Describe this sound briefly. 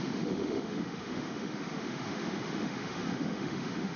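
Steady rushing of water.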